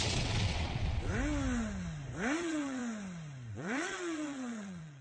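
Motorcycle engine revved three times over a low idle rumble. Each rev climbs quickly in pitch and then falls slowly back toward idle.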